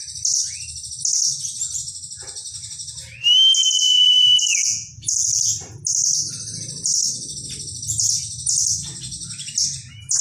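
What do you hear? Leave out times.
Blue nuthatch calling.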